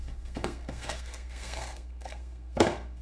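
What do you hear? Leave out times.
Foil-wrapped 2015 Contenders football card packs and a card box being handled: soft crinkling and rustling.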